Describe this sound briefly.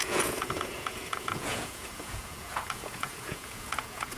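Irregular light clicks and rustling, as of things being handled and shifted in a cluttered closet.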